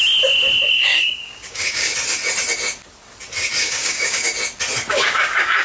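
A woman being tickled lets out thin, high-pitched squeals through held-back laughter, a sound likened to a cicada singing: three long held squeaks, the first the highest, then breathy wheezing giggles near the end.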